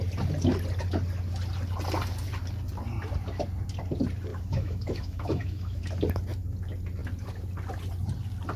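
Water lapping and trickling against a small boat's hull, with many small scattered splashes and knocks over a steady low rumble.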